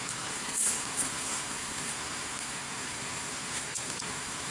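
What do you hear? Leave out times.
Wood campfire crackling, with a steady hiss and scattered small pops and cracks.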